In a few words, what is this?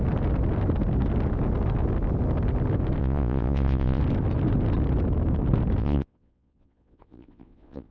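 wind noise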